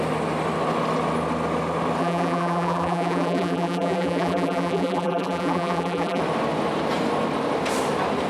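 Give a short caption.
Cummins ISC inline-six diesel of a 2002 Blue Bird CS transit bus running under way, heard from inside the cabin. The engine note steps up and down a few times as the Allison automatic changes speed, with several sharp clicks and rattles from the body along the way.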